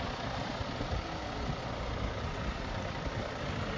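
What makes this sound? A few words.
truck engine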